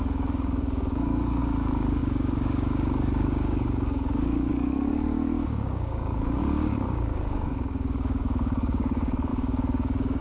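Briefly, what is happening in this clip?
Suzuki DR-Z400SM's single-cylinder four-stroke engine running at low speed on light throttle.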